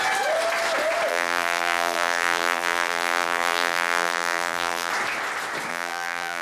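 Audience applauding steadily, with a few voices calling out near the start and once more near the end.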